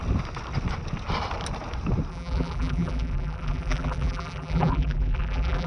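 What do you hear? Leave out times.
Mountain bike riding fast down dirt singletrack: wind buffeting the microphone over the tyres rolling on dirt, with frequent knocks and rattles as the bike goes over bumps and roots.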